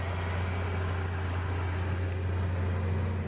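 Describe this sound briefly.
A steady low engine drone over a constant hiss.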